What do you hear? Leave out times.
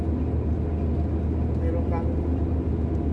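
Heavy truck driving at highway speed, heard from inside the cab: a steady low drone of engine and road noise. A faint voice comes and goes now and then.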